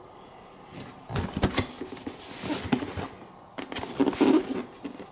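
Headphone packaging being handled: rustling and crinkling in two spells, one starting about a second in and one about three and a half seconds in.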